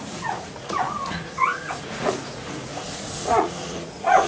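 Newborn Irish setter puppies whimpering, a string of short, high squeaks that rise and fall in pitch.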